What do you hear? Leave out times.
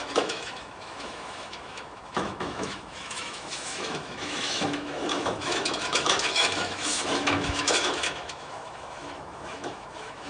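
Irregular scraping, rubbing and knocking of tools and materials being handled.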